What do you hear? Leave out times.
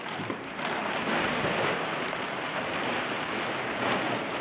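Large clear plastic bag crinkling and crackling as it is pulled over and pressed around a bubble-wrapped robot.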